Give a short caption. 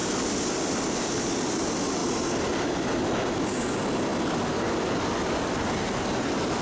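R-32 subway train pulling into the station, with steady wheel and car noise and rail clatter as it runs along the platform.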